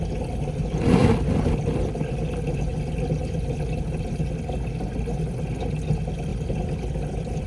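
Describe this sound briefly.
Steady low hum and water noise of a running aquarium filter and pump, heard through a camera submerged in the tank.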